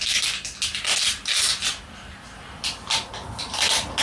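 Crinkling and rustling of a powder sachet being shaken and tipped out into a mug, in several short bursts.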